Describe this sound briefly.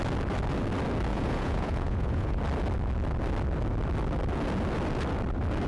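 Loud, steady rush of wind buffeting the microphone of a camera on a moving road bike at speed, with no let-up.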